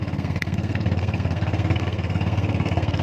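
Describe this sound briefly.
Small engine of a motorized outrigger fishing boat running steadily under way.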